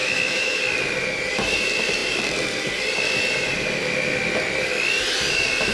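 Electric hand mixer running steadily, its beaters churning sugar cookie dough in a stainless steel bowl. Its high motor whine wavers slightly in pitch.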